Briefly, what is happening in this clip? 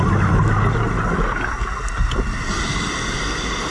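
Muffled underwater ambience heard through a diving camera's housing.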